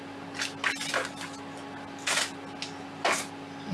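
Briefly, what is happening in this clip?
Metal 3D-printer kit parts being handled on a table.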